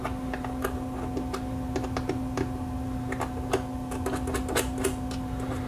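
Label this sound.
turntable mechanism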